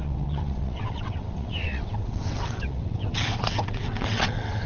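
Meat chickens clucking and calling in scattered short calls, with a few brief noisy rustles near the middle, over a steady low hum.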